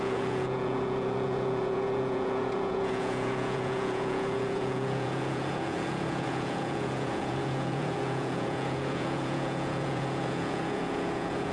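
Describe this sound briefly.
A boat's engine running steadily.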